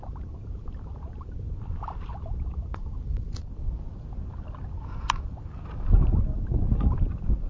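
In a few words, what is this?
wind and water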